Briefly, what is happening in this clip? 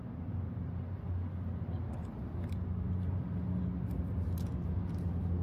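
Vehicle engine idling steadily, a low even hum, with a few light metallic clicks over it.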